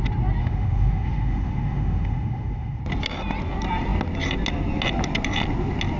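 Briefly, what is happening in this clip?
Steady low rumble of handling and walking noise on a handheld camera's microphone, with scattered sharp clicks and indistinct voices.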